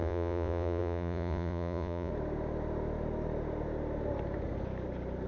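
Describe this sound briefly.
Motor scooter engine running steadily at low speed.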